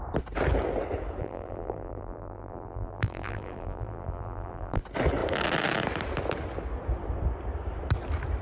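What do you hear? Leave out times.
A 500-gram Rage Mad Ox repeater cake firing.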